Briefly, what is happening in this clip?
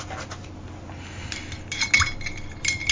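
Scratchy scraping across a painted canvas as paint is dragged and spread over it. It starts faintly.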